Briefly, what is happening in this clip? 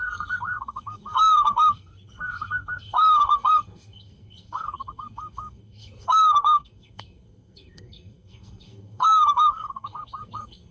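Zebra dove (perkutut) cooing.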